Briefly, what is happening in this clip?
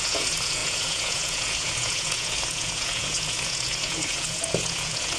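Marinated chicken pieces and curry leaves sizzling steadily in oil in a frying pan, the chicken's juices already cooked off so it is now shallow-frying, with a few light spatula stirs.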